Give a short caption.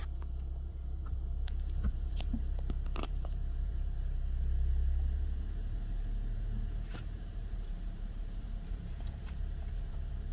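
Low, steady rumble of a car idling, heard from inside the cabin, with scattered clicks.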